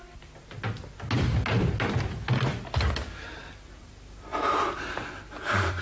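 Several dull thuds and knocks, irregularly spaced, with two clusters in the first half and a couple more later.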